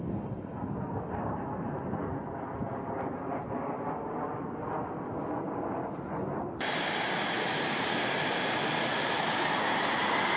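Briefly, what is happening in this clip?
F-22 Raptor's twin Pratt & Whitney F119 turbofan engines, heard in three cut-together shots. First comes the rumble of a takeoff.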